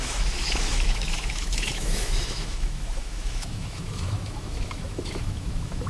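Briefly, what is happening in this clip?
Wind rumbling on the microphone with water lapping against the boat hull and a few faint clicks.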